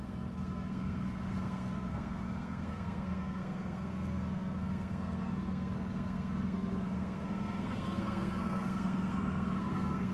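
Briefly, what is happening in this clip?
A ship's engine droning steadily: a loud, even low hum with fainter higher tones, over a wash of water noise.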